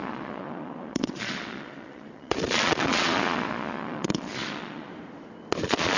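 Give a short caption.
OMG Fireworks 'Pyrocist' 25-shot 500-gram cake firing.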